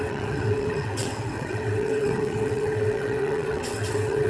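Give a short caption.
Ride noise of a 1997 Hyundai traction elevator, heard from inside the car as it travels between floors: a steady hum over a low rumble that swells and fades, with a few sharp clicks.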